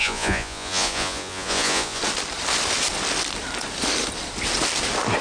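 Footsteps through forest-floor leaves and twigs, about two irregular steps a second.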